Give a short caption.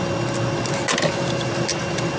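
Fresh mint leaves being plucked off their stems by hand, heard as a few faint snaps and ticks over a steady low hum.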